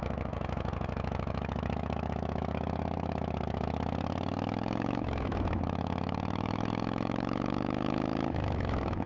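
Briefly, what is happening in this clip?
Harley-Davidson Forty-Eight's air-cooled 1200 cc V-twin running through a Vance & Hines aftermarket exhaust. It pulls away and accelerates, rising in pitch through three upshifts, each a short break in the engine note.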